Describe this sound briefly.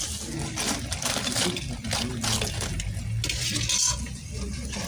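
Hot oil sizzling in a kadai as deep-fried potato wedges are lifted out with a wire spider skimmer, with scrapes and clinks of the skimmer against the pan.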